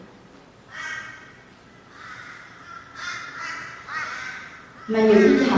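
A woman's voice speaking through a microphone in short phrases with pauses, much louder from about four and a half seconds in.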